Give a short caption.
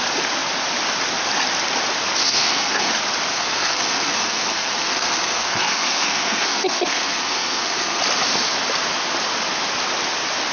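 Creek water running steadily over shallow rocks.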